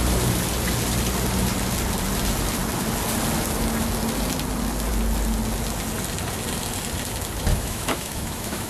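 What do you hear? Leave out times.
Egg, bean sprouts and bacon frying on a hot oiled flat-top griddle: a steady, loud sizzle.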